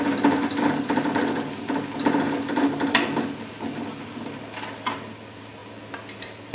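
A steel spoon scraping and clicking over a paratha on a flat tawa as oil is spread across its surface, with a steady hum in the first three seconds and a few sharper clicks near the end.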